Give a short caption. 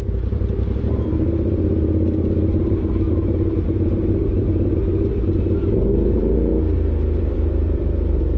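Side-by-side UTV engine running steadily while driving a dirt trail.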